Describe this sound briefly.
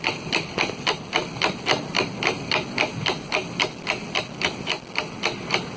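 Spring-driven 3D-printed plastic flying tourbillon ticking steadily.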